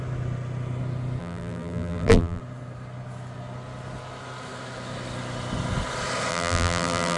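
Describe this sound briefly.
Rebuilt Toyota 3.4-litre V6 (5VZ-FE) in a 1999 Tacoma idling steadily.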